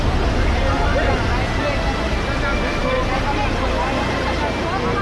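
Flash-flood water rushing loudly across open ground in a dense, continuous wash of noise, with people's voices shouting faintly underneath.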